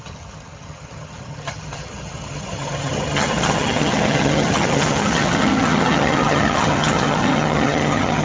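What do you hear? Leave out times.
Class 205 'Thumper' diesel-electric multiple unit passing.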